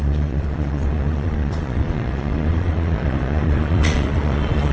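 A steady, loud, low rumbling roar with no clear rhythm or tone, picked up on a phone microphone. A short sharp crackle comes about four seconds in.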